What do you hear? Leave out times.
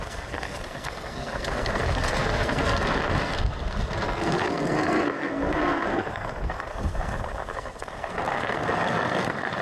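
Skateboard wheels rolling over rough ground, a steady rumble with rattles and clicks, with wind on the microphone.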